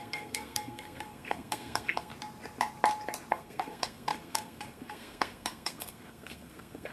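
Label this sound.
chopsticks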